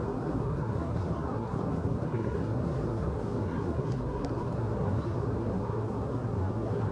marshland Staten Island
quiet ambience and distant tugboat horn
9 January 2012, 14:34